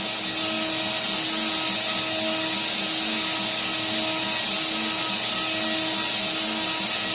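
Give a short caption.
CNC router spindle running with a steady high whine as its bit cuts a truss rod channel into a wooden guitar neck.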